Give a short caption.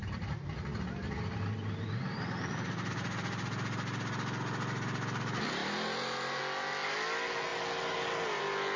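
Drag race car engine at full throttle pulling away.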